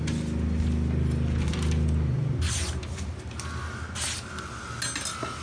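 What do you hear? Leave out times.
Damascus-steel VG10 chef's knife slicing paper and chopping rope on a wooden cutting board: sharp knocks and clicks as the blade strikes the board, scattered through.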